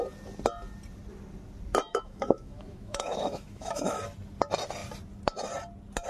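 Metal spatula scraping and knocking against a metal kadai as boiled green-banana peels are scraped out of it. A string of sharp clinks, some ringing briefly, with scraping between them.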